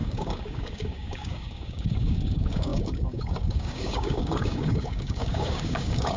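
Steady low rumble of wind and sea around an open fishing boat, with a few faint clicks in the second half.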